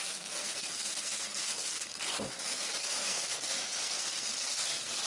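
Plastic shopping bag rustling and crinkling steadily as it is handled and rummaged through, with a quick run of small crackles.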